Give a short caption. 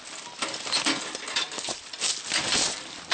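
Camping gear being handled and set up: irregular clicks, knocks and rattles coming in clusters.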